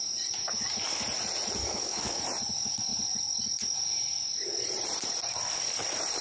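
Footsteps rustling and crunching through dry grass, irregular and faint, from a young elephant and the person following her. A steady high insect trill runs underneath.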